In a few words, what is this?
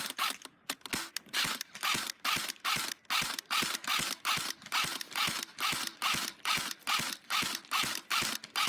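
airsoft gun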